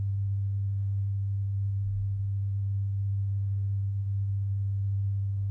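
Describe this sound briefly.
Steady low electrical hum: a single unchanging low tone with nothing else over it, typical of mains hum picked up by the recording setup.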